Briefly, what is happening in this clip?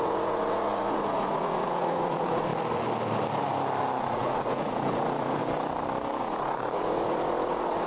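Motorcycle engine running under way up a winding climb, its pitch rising and falling with the throttle and dropping sharply a few times, with steady wind rush over the bike-mounted microphone.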